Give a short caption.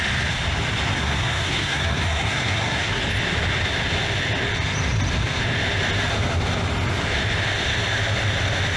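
Steady wind rush over the microphone mixed with a sport motorcycle's engine and tyre noise at highway cruising speed.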